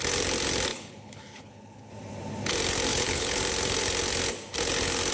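Impact wrench hammering on a scooter's 17 mm flywheel (magneto rotor) nut in repeated rattling bursts of one to two seconds, with short breaks and a longer pause about a second in. The nut is quite tight and takes several goes to break loose.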